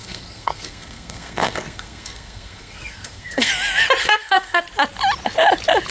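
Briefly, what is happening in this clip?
Wooden pestle pounding a wet paste in a clay mortar.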